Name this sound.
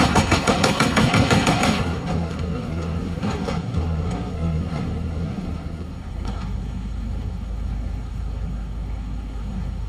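hydraulic breaker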